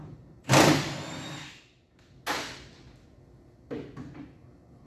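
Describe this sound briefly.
Power impact wrench running in four bursts as it undoes the battery pack's mounting bolts.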